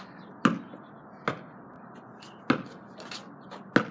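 A basketball being dribbled: four sharp bounces, irregularly spaced about a second apart.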